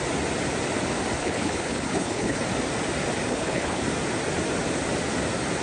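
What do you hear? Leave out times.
Waterfall and the rocky creek below it, a steady, even rushing of falling and tumbling water.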